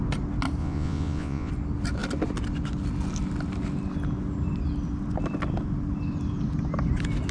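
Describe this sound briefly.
Light clicks and taps of a small plastic tub being handled and chopped spring onions sprinkled onto a plate, over a steady low hum.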